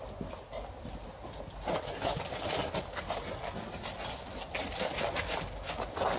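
Irregular crunching steps in snow, starting about one and a half seconds in and going on in uneven clusters.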